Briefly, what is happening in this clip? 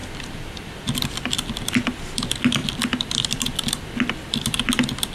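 Continuous typing on a Duck Octagon v2 mechanical keyboard with lubed 65 g Vintage Black linear switches and GMK keycaps: a fast, irregular stream of keystrokes with a few short lulls.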